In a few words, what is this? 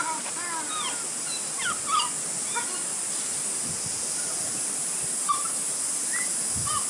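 lemur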